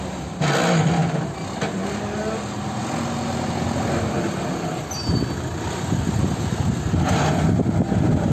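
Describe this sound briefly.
Diesel engine of a JCB 3DX backhoe loader running, its pitch rising and falling as the machine manoeuvres.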